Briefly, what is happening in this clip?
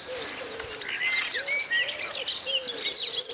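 Several birds singing and chirping throughout.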